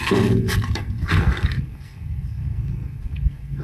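A plastic scoop digging into a bucket of dry horse feed, the feed rattling and crunching a few times in the first second and a half, then going quieter.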